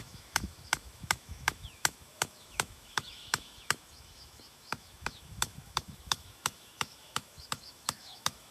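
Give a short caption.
Claw hammer striking wooden stakes to drive them into soft dirt.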